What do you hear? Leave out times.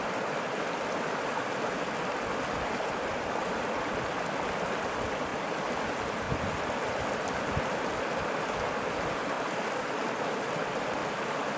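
Steady rush of river water, even and unbroken.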